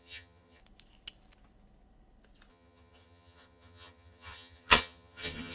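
Trading-card packs and cards being handled: faint rustling and small clicks, then two sharp snaps a little over half a second apart near the end.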